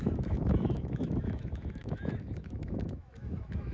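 Wind buffeting the microphone in a steady low rumble, with distant shouting voices of footballers and a run of sharp clicks and knocks through it.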